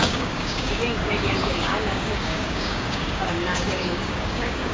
coffee on the square
Captation : ZOOM H6
Euskadi, España